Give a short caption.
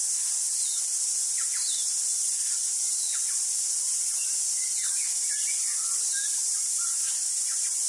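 A steady, high-pitched chorus of insects, with many short bird chirps coming and going.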